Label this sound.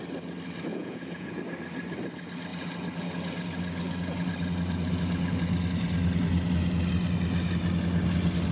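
diesel locomotive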